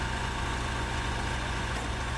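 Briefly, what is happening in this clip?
Engine of a REED A30HP trailer-mounted concrete pump running at a steady speed.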